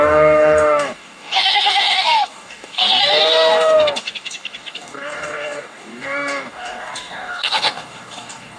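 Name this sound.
sheep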